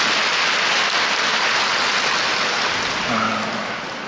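Large audience applauding in a hall, steady clapping that dies away near the end.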